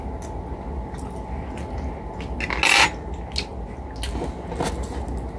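A metal fork clatters down onto a table once, sharply, about two and a half seconds in, among soft clicks of food and cutlery being handled.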